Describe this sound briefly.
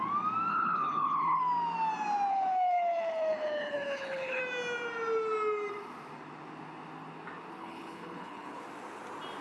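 Emergency vehicle siren sounding in traffic. It runs a slow wail.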